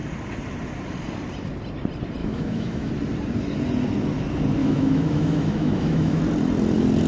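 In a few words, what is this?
vehicle engine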